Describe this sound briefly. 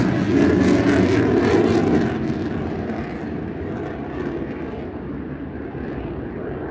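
F-35A fighter's F135 jet engine running at takeoff power.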